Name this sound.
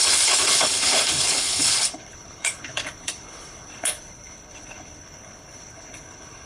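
record player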